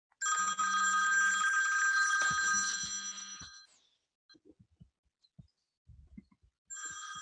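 A telephone ringing with a bright, many-toned ring. It lasts about three seconds, pauses with a few faint clicks, and starts ringing again near the end.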